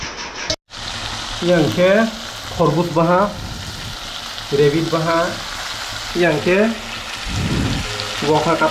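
Chicken pieces sizzling as they fry in a karahi on a gas stove, stirred with a metal spatula. A short pitched squeak that rises in pitch comes back about every second or so over the steady sizzle.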